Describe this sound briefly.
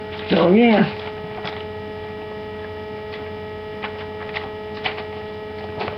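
A faint, steady electrical hum: one constant tone with evenly spaced overtones.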